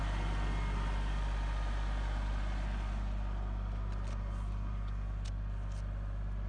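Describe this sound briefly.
Kubota compact tractor's diesel engine running steadily while it works with its front loader.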